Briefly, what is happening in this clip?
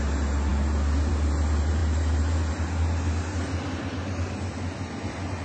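Jet aircraft engines running.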